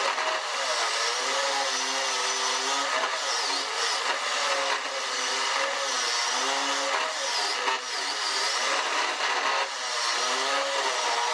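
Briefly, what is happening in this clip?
Angle grinder rigged as a small wood lathe, its motor running with a steady whine while a chisel scrapes a spinning wooden dowel, the pitch wavering as the cut loads the motor.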